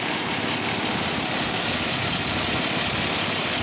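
Motorized rice thresher running steadily, its engine droning evenly.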